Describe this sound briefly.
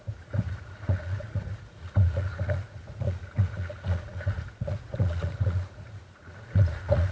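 Water slapping and sloshing against the plastic hull of a sit-on-top kayak as it is paddled through light chop, picked up by a camera mounted on the bow: irregular low thumps with sharper splashes.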